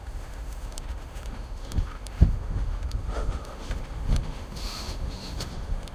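Footsteps through dry grass and brush, with irregular low thumps, the loudest about two seconds in.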